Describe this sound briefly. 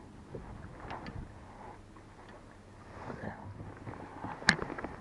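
Rustling and clattering of hands handling fishing gear in a boat.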